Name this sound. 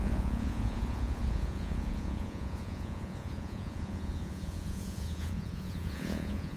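vehicle engine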